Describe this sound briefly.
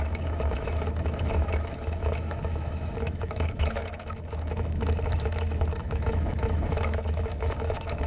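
Mountain bike ridden fast down a dirt forest trail: steady wind rumble on a bike-mounted camera's microphone, with frequent rattles and knocks from the bike over bumps and roots.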